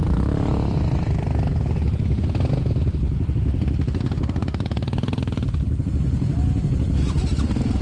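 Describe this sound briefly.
Quad bike (ATV) engines running steadily, heard from on board the rider's own machine as it follows another quad along a dirt trail.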